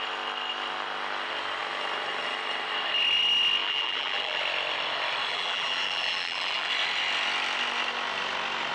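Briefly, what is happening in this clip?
Flex brushless reciprocating saw with a metal-cutting blade, orbital action off, sawing steadily through a metal pipe.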